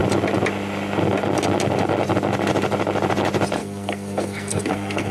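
AWA Radiola 467MA valve radio's speaker giving a bad, steady mains hum under AM static and crackle as the dial is tuned between stations. The static is loudest from about a half to three and a half seconds in, then drops back.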